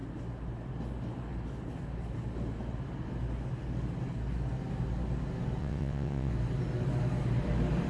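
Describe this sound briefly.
Diesel train running at a station platform, its engine giving a steady low hum.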